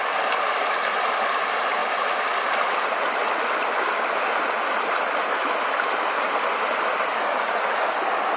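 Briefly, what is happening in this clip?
Running water of a creek, a steady rushing hiss.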